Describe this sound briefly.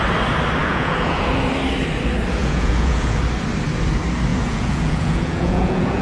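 Steady city road traffic from the streets below: a continuous low rumble with a broad hiss of passing vehicles.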